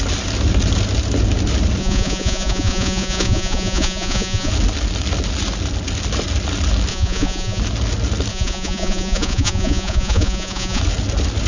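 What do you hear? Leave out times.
Inside a car driving on a rain-soaked road in a downpour: a steady low road rumble under an even hiss of rain and tyre spray.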